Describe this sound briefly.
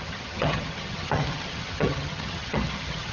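Footsteps.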